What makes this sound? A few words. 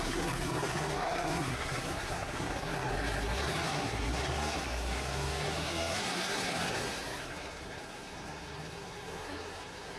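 scooter engine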